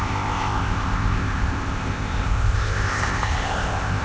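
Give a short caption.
Toyota car idling, heard from inside the cabin, with road traffic outside.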